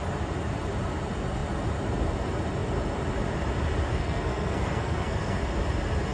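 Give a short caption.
Steady flight-deck noise of an Airbus A350 airliner in high-altitude flight: an even, unbroken rush of airflow and engine noise, heaviest in the low end.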